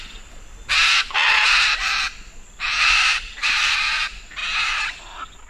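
Macaw giving a series of harsh, raspy squawks, roughly one a second, each about half a second long.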